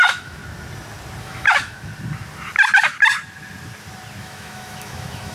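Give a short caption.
Turkey yelping.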